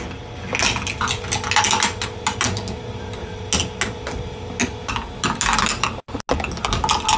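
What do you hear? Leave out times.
Plastic balls rolling and clattering through a K'nex ball machine's tracks and elements: rapid plastic clicks and rattles that come in bursts, with a faint steady hum underneath.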